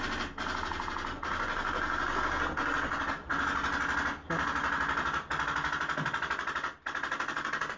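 Airsoft electric guns firing full-auto in long bursts, a fast even rattle broken by short pauses, stopping a second before the end.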